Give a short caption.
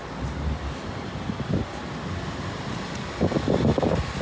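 Street traffic noise: a steady background hum.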